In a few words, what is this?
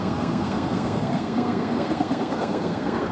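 freight train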